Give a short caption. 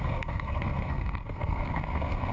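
Off-road vehicle driving along a dirt trail: engine running with tyre and road rumble and wind over the hood-mounted camera.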